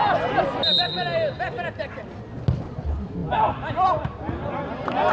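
Loud shouts from players on a football pitch, then a short blast of the referee's whistle about half a second in, stopping play. A single sharp knock comes near the middle, followed by more scattered calls.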